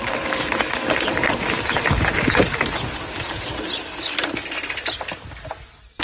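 Footsteps on a paved track with scattered clicks and taps from the handheld camera, the loudest tap about two seconds in. A quick run of ticks follows, then the sound drops out briefly near the end.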